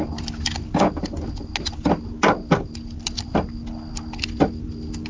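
Pistol cartridges being pressed by hand into a handgun magazine: about ten short, sharp clicks at irregular spacing, roughly one every half second, over a faint steady low hum.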